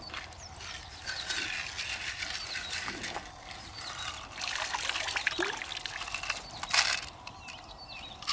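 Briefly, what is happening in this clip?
Small birds chirping in repeated short falling phrases.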